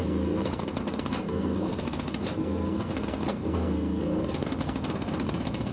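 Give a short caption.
Engine of a GMC Sierra pickup revving over and over, loud, with a repeated pulsing rhythm.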